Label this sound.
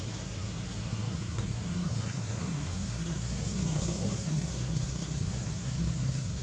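motor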